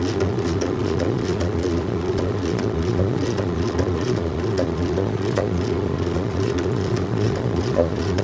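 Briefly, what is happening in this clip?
Washing machine running with a steady, even hum and scattered light ticks.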